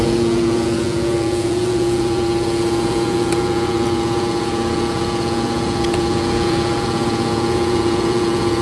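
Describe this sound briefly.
Hydraulic power unit of a car baler running steadily, its electric motor and pump giving a constant hum with a few held tones.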